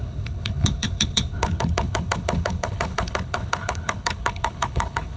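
A plastic food tub knocked again and again against the rim of an aluminium dog bowl, about five sharp clicks a second, to shake out the last of the ground meat.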